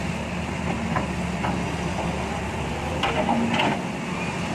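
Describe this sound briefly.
Heavy diesel excavator engine running steadily as it loads rock and sand into a dump truck, with scattered clunks and knocks from the loading.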